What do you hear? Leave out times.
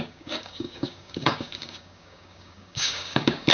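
Rotary cutter slicing off the corners of a fabric-covered board against a ruler on a cutting mat, with the ruler set down and shifted between cuts: a dozen or so short scrapes and taps, spaced out with quiet gaps.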